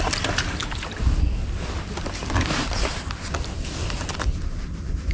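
Spinning reel cranking and a hooked crappie splashing at the surface as it is brought to the boat, then irregular clicking and rustling as the fish is handled and unhooked, over water lapping against the boat.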